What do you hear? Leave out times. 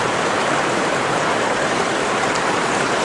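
Running water: a steady, even rush like a flowing stream, with no breaks or changes in level.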